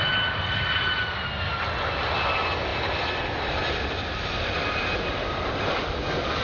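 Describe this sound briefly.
Boeing 757 jet engines running on a low landing approach.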